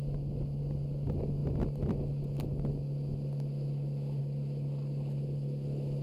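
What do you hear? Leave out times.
Engine of an aluminium center-console boat under way at a steady cruising speed: one even drone.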